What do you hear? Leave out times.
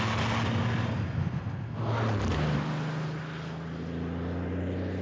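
2026 Porsche 911 Turbo S (992.2) twin-turbo flat-six running hard on a race track through its titanium exhaust. The engine note climbs in pitch and drops back several times.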